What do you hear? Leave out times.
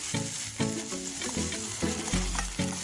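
Chopped onions and green chillies frying in hot oil in a wok, a steady sizzle, with a spatula scraping and knocking against the pan as they are stirred.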